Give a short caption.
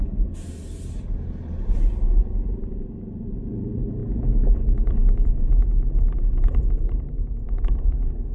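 Car being driven: a steady low rumble of engine and road noise.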